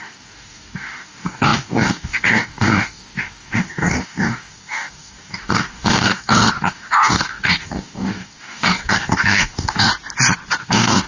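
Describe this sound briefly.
A small dog growling in short, repeated bursts with brief pauses between them, while play-fighting with a person's leg.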